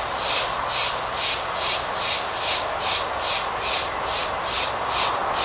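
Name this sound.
insect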